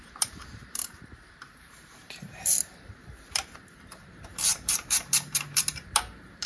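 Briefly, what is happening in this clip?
Hand ratchet clicking as it is swung back and forth to run bolts down.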